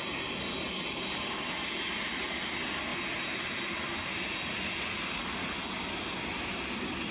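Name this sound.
jet engine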